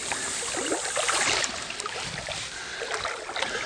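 Water washing and lapping at the shoreline, with scattered light clicks.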